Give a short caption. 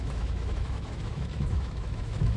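A car driving on rain-soaked, flooded streets, heard from inside the cabin as a steady low rumble.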